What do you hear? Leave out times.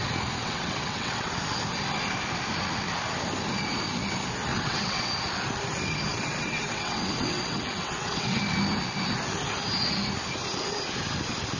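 Small hand-held electric motor spinning a wire brush wheel against a rusty steel crank handle, a steady whir of motor and wire-brushing on metal, cleaning off the rust.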